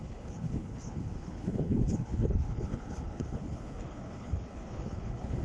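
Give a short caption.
Street ambience: wind rumbling in irregular gusts on the microphone.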